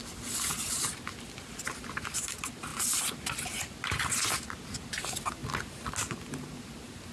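Glossy origami paper pack and its instruction sheet rustling and crinkling as they are handled and turned over, in several short bursts with a couple of sharp crackles, then quieter near the end.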